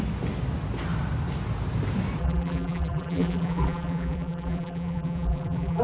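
Heavily loaded push sled, stacked with weight plates, sliding over artificial turf: a steady low scraping rumble whose upper hiss dies away a little over halfway through as the sled comes to a stop.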